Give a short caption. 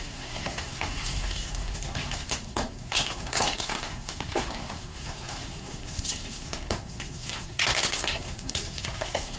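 Hands crushing and crumbling blocks of pressed gym chalk coated in a dried purple chalk-paste crust. A dense, crisp crunching runs through it, broken by irregular sharp snaps as chunks break.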